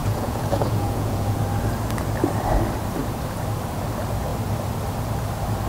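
Water poured from a plastic gallon jug into a bucket of wort, a faint steady trickle over a low hum, topping the batch up to its five-gallon mark.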